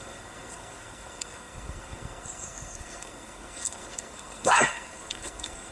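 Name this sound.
dog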